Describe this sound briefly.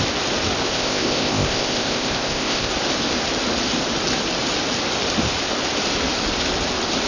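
Unusually heavy rain pouring down steadily, a dense, even hiss.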